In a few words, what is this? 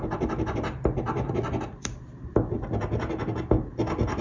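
scratch-off ticket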